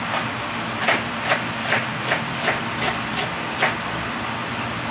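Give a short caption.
Kitchen knife cutting a red onion on a plastic cutting board.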